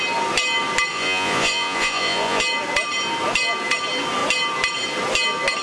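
A single church bell in a brick bell gable is swung and rung, its clapper striking about twice a second from about half a second in. Its ringing tone carries on between the strokes.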